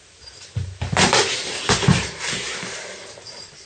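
A handful of sharp knocks and rustling handling noise, clustered between about one and two seconds in, then fading away.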